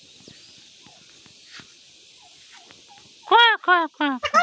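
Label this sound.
turkey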